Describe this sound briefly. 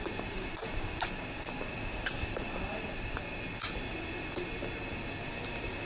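Baby's mouth making sharp, irregular smacking clicks as it chews and works its lips, about a dozen over the stretch.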